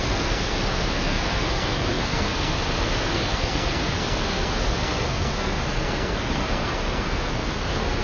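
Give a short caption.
White water of a mountain creek rushing over rocks and a waterfall in a gorge.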